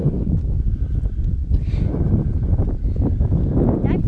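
Wind rumbling against the camera's microphone, with the crunch and rustle of footsteps on a grassy, stony track.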